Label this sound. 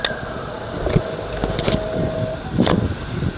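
ambience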